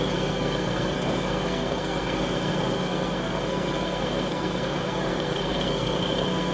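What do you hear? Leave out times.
Steady mechanical hum of a small motor or fan, with a few constant tones and a low drone.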